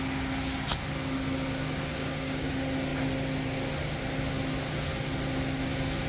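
Steady machine hum of a powered-up Daewoo Puma 2500 LSY CNC lathe, with a single click about a second in and a faint high whine joining about four seconds in.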